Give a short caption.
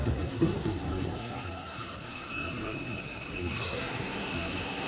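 New York City Subway train on the far track pulling out and picking up speed. A rising motor whine and squealing wheels sit over a rumble that keeps building.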